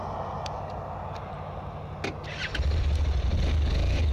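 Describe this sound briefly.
Honda NC700X parallel-twin engine pulling away and accelerating, its pitch rising through the gears.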